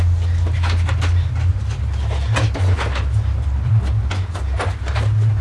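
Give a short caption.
Razor blade cutting and trimming excess vinyl from a padded seat back, with the loose vinyl being pulled and handled: a run of irregular small clicks and crinkles over a steady low hum.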